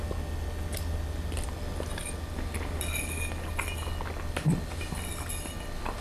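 Metal fork clinking and scraping against a ceramic plate while twirling fettuccine, in scattered small clicks and short scrapes, with one duller knock about three-quarters of the way through.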